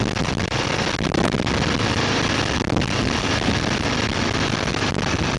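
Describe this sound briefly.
Motorcycle engine running steadily while riding at road speed, with wind rushing over the microphone.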